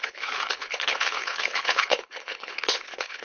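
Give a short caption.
A piggy bank being emptied with a knife: coins rattle and scrape out along a knife blade worked in the coin slot. The sound comes in several long bouts of dense, rapid scraping and clicking, with short breaks between them.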